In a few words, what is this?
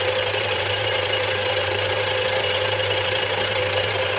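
lathe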